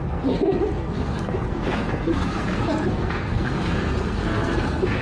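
Swimmer's strokes splashing and pool water lapping at the edge, over a steady hiss; the sound cuts off just before the end.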